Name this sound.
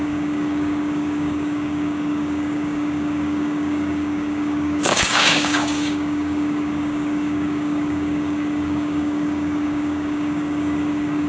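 rifle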